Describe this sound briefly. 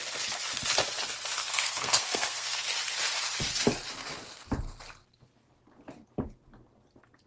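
Clear plastic shrink-wrap being torn off a cardboard product box and crumpled. Scattered crackles and taps come first.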